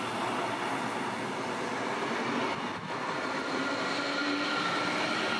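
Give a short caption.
Siemens Mireo electric multiple unit running past a station platform at close range: steady rolling noise with a faint traction whine.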